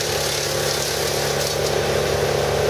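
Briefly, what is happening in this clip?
Vermeer BC1000XL brush chipper running steadily at working speed while branches are fed through, its engine droning under a loud hiss of wood being chipped and blown out the discharge chute.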